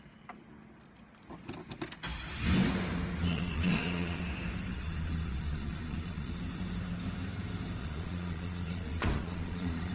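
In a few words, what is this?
car engine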